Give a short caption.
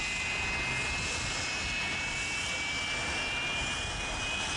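Turbojet engines of vintage jet fighters taxiing at close range: a loud, steady high-pitched turbine whine that slowly rises in pitch.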